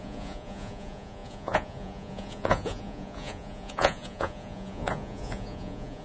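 Paper pages of a thick paperback book being flipped by hand: five or six brief page rustles and flicks, the loudest about three and a half seconds in.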